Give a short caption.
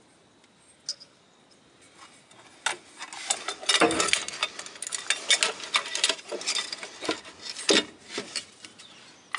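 Metal parts clinking, knocking and scraping as a tip turbine fan is worked by hand onto its mount among hoses and clamps, in irregular clusters. A few faint clicks come first.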